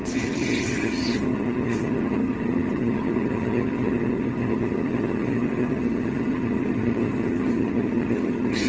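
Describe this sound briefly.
Steady low hum of a jacuzzi's pump motor running, with two spells of fabric rustling as laundry is pulled off the line.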